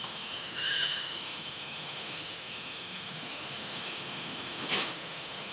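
Nighttime rainforest insect chorus, crickets and other insects giving a steady high-pitched shrill drone, with a faint short chirp about half a second in.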